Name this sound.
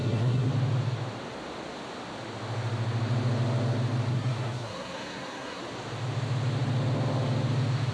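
ocean surf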